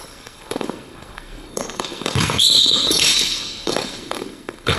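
A basketball bouncing on a court: a few separate, irregular bounces. A short high squeak comes a little past halfway, and a voice starts right at the end.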